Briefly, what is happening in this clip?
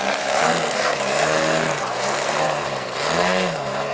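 Model aircraft engine and propeller of a large RC Extra aerobatic plane (GP 123 engine).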